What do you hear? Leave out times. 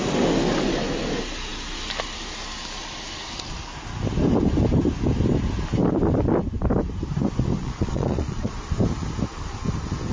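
Minivan sliding side door unlatching with a sharp click.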